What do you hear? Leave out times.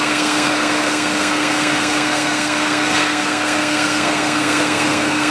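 Drop saw trimmer running, its spinning circular saw blades and hydraulically driven line shaft giving a steady machine hum with one held tone.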